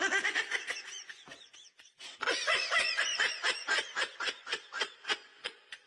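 A person laughing in quick, high-pitched bursts: two long runs of laughter with a short break about one and a half seconds in.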